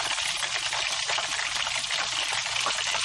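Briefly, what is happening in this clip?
Steady, dense sizzling and crackling of food frying in hot oil.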